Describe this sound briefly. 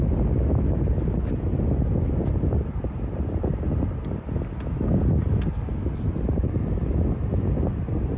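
Wind buffeting the microphone: a steady, gusting low rumble with a few faint clicks scattered through it.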